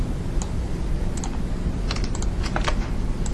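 Light clicks from a computer mouse and keyboard, scattered, with a quick run of several clicks a little past halfway, over a steady low room hum.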